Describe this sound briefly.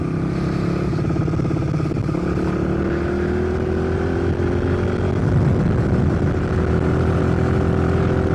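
Engine of a Chinese replica Honda Monkey minibike, a small single-cylinder four-stroke, running steadily as the bike rides along.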